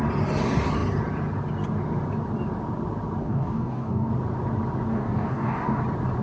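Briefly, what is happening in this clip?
A car driving on a city street, heard from inside the cabin: a steady low rumble of engine and road noise.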